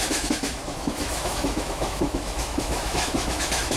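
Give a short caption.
Wheels of an ICF passenger coach running fast over the track: a steady rumble with a dense run of clicks and clacks from the rails.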